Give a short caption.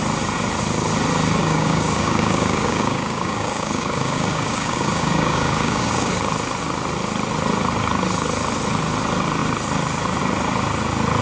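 Airbus EC135 air ambulance helicopter's twin turbines and rotor running steadily and loudly on the ground.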